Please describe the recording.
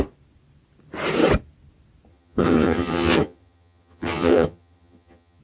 Sound effects > Objects / House appliances
OBJCont-Samsung Galaxy Smartphone Case, Box, Slide Nicholas Judy TDC
Box case sliding.
box, case, close, open, Phone-recording, slide